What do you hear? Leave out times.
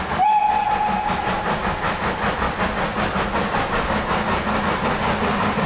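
Steam locomotive chuffing in a fast, even beat as it approaches and passes, growing louder.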